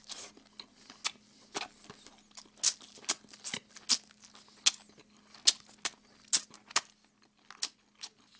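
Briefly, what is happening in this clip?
A person chewing and lip-smacking on a roasted chicken drumstick close to the microphone.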